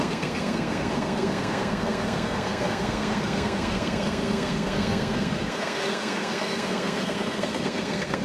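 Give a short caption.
Empty covered grain hopper cars of a freight train rolling past, a steady rumble and rattle of steel wheels on the rails with clickety-clack over the joints.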